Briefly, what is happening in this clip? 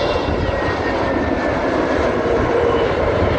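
Airbus A320neo jet airliner with CFM LEAP-1A turbofans passing low overhead on landing approach.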